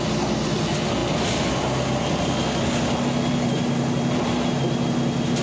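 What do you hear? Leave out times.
EGO city bus 99-357 heard from inside its passenger cabin while driving: the engine runs and its pitch rises and falls through the gears, with scattered rattles and clicks from the cabin fittings.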